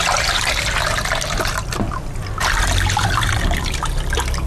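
Water and wet millet poured slowly from a calabash gourd into a plastic basin, trickling and splashing. This is the decanting step of washing millet, which leaves grit and small stones behind in the gourd.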